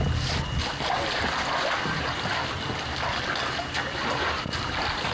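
Swimming-pool water splashing and sloshing in irregular splashes as a baby is held and moved in the water.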